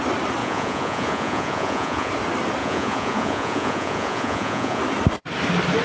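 Steady rushing of a muddy, rain-swollen stream flowing over rocks, cutting out for an instant about five seconds in.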